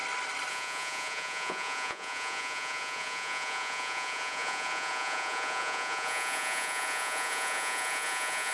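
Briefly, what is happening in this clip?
Metal lathe running while the cutting tool takes a light finishing cut along the outside of a piston casting: a steady motor and gear whine over a constant hiss.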